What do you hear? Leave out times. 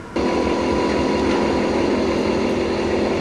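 Freight train with a class 295 diesel locomotive moving on the station tracks.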